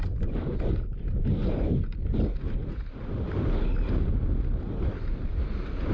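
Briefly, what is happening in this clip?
Onboard sound of a high-power rocket launch.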